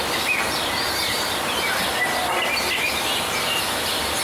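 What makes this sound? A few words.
bird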